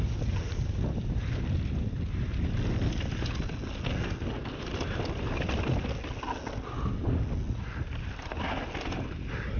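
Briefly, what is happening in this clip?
Wind noise on the microphone of a mountain bike riding a dirt singletrack, with the tyres crunching over dirt and rocks and the bike rattling in frequent short knocks.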